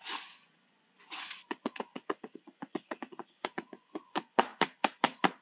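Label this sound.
hoe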